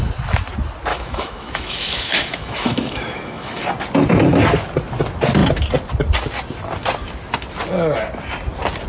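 Scattered clicks and knocks of tools and plastic pipe being handled on a folding worktable, with the loudest thump about four seconds in. A short pitched vocal sound that glides up and down comes near the end.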